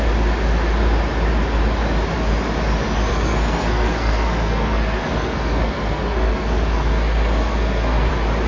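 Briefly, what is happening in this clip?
Loud, steady jet airliner engine noise.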